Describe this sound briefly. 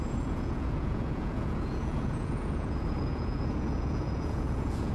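Busy road traffic.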